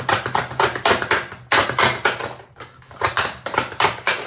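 A deck of fortune cards shuffled by hand, giving a rapid, uneven run of crisp card clicks and slaps.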